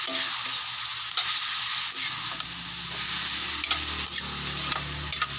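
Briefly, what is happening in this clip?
Ground pork and onion sizzling in oil in a wok while a metal ladle stirs it, scraping and clicking against the pan.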